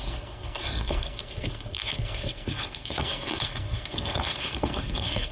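Puppy shifting about on newspaper in a crate and mouthing a rubber chew toy: scattered soft clicks and paper rustles.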